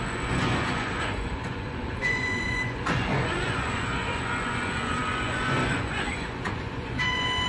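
ABB industrial robot's motors whining and humming as the arm swings a spot-welding gun. Twice, about two seconds in and near the end, a steady high buzzing tone sounds for just under a second, likely the spot-welding gun firing on the part. A sharp click follows the first one.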